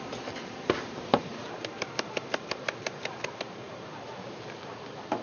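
Metal utensils knocking on a stainless steel work tray: two sharp knocks about half a second in, then a quick even run of about fifteen light clicks, roughly eight a second, and one more knock near the end.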